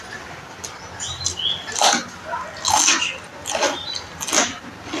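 Close-up mouth sounds of a person eating with the mouth near the microphone: chews and bites come about once a second, starting about one and a half seconds in.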